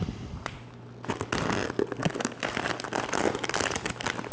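Black vinyl car wrap film crinkling and crackling in irregular bursts as it is handled and pulled over the boat frame, starting about a second in.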